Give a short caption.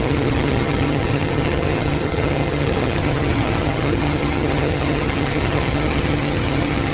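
Light aircraft's engine and propeller droning steadily, heard from inside the cockpit.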